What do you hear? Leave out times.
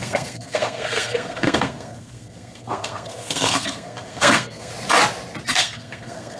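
Fingers picking at and peeling a strip of sealing tape off a cardboard box. It comes as a quiet run of short scraping rips.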